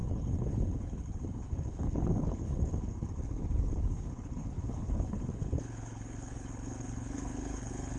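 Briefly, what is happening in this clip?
Motorcycle engine running while riding a rough snowy dirt track, heard through a helmet camera.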